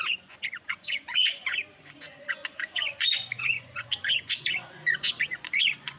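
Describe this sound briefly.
Budgerigars chattering.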